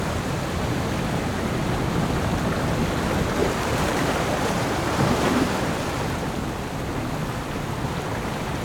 朗島村, Ponso no Tao - On the coast
On the coast, Sound of the waves
Zoom H6+Rode NT4